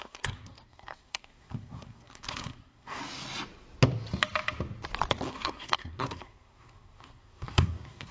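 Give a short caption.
Plastic Lego bricks of a home-built candy machine being handled and taken apart by hand: a string of sharp clicks and knocks with scraping and rubbing between.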